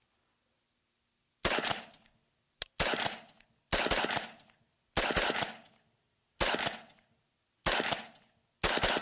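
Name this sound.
rifle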